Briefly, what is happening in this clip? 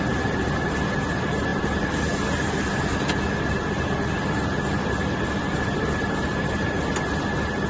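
Core-type vegetable bag-on-roll making machine running steadily amid trade-hall machinery noise: a constant loud mechanical din with a steady high-pitched whine and an occasional faint click.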